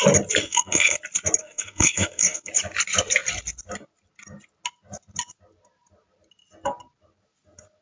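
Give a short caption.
Steel kitchen utensils and pot clattering as vegetables are handled.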